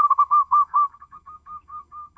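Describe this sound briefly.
Local zebra dove (perkutut) cooing vigorously in a clear voice.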